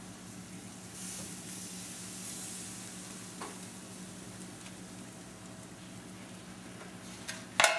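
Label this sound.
grilling meat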